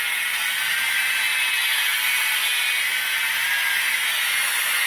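Electric car polisher with a foam pad running steadily at its lowest speed, spreading a pre-coating polish over the paint without pressure or heat.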